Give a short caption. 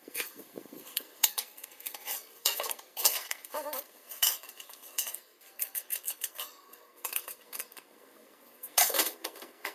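Stainless steel sink cover plate and its small metal knob being handled: repeated faint metallic clinks and taps, a few with brief ringing.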